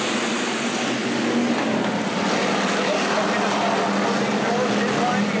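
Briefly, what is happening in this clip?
A pack of hobby stock race cars running flat out around a dirt oval. Their engines overlap in a constant loud drone, with revs that rise and fall as cars pass and lift for the turns.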